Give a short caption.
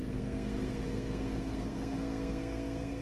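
Small sport motorcycle with an aftermarket full exhaust pulling in gear, its engine note climbing slowly.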